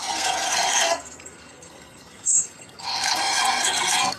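Fixed-spool fishing reel being wound in two bursts of whirring, about a second each, as a small chub is played in, with a brief high chirp between them.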